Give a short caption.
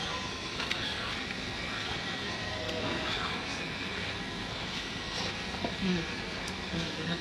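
Steady outdoor background hum with faint, indistinct voices now and then.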